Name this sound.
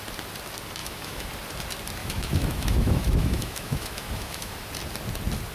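wind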